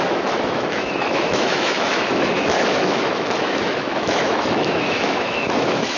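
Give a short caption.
Dense fireworks barrage, many bangs and crackles running into one another without a break. Brief high tones sound now and then over the crackle.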